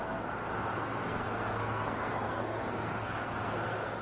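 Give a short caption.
Antonov An-26's twin turboprop engines at takeoff power as it climbs out and passes overhead.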